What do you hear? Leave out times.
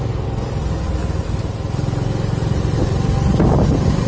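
Motor vehicle engine running steadily as it drives slowly along a street.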